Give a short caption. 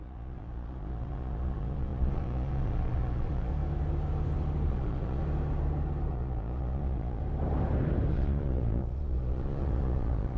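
Motorbike engine running steadily under way, with rushing air noise.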